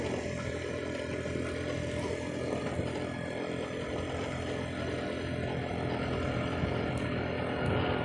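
A small engine running steadily under the ride, with an even hum and no change in pace.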